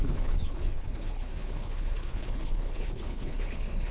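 Truck running along the road, heard from inside the cab: a steady low engine rumble mixed with road noise.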